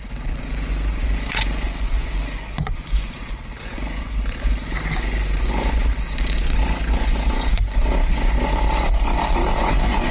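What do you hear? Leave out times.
Dirt bike engine running under way, heard from a helmet-mounted camera.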